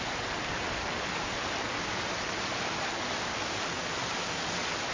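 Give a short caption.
Splash-pad water jets spraying and splashing onto the wet ground.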